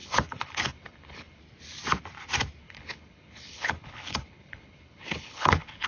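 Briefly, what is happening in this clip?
Sheets of sticker paper being handled and leafed through.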